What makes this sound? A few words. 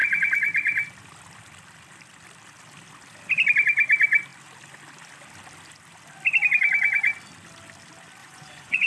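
bulbul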